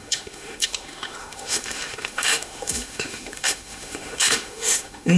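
Close-up chewing and biting into a butter-dipped corn cob: wet smacking with scattered crunchy clicks, the loudest about four and a half seconds in. A short voiced sound, like a hummed "mmm", comes near the end.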